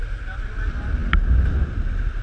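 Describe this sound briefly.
Sport-fishing boat running hard astern, with heavy rushing and splashing water at the stern and wind on the microphone.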